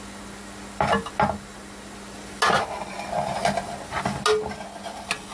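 Irregular light knocks and clicks from the small round metal spirit burner of a Jensen 75 model steam engine as it is handled and set down under the boiler on the engine's wooden base, about seven in all, the loudest around one and two seconds in.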